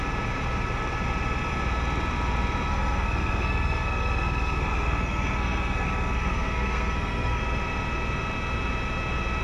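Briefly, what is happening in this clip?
Helicopter in flight heard from inside the cabin: a steady low rotor rumble under a constant high turbine whine.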